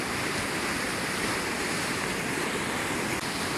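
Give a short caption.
River rapids rushing steadily, fast whitewater churning over and around rocks.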